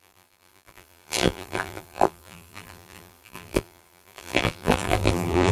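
Tarot cards being drawn from the deck and laid on a cloth. After about a second and a half of near silence come a few soft separate clicks and taps, then a brief card-sliding rustle near the end.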